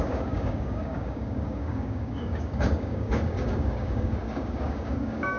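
Freight wagons loaded with logs rolling past, a steady low rumble broken by sharp clicks as the wheels cross rail joints, easing off as the last wagon goes by. Near the end a few steady high tones set in.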